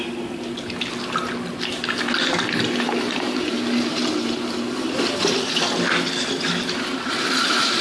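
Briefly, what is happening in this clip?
Wet clay being worked by hand on a spinning electric potter's wheel, over the steady hum of the wheel motor.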